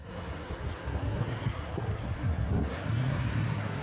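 Motor vehicle engine noise: an uneven low rumble that settles into a steady low hum about three seconds in.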